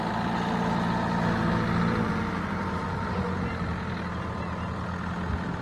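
Kubota M6040 tractor's four-cylinder diesel engine running steadily at low speed as the tractor creeps forward laden with sacks of rice.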